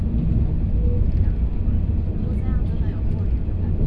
Ji'an Township, Hualien County - Accident
This paragraph recording process, Train butt process occurs, Train Parking, Binaural recordings, Zoom H4n+ Soundman OKM II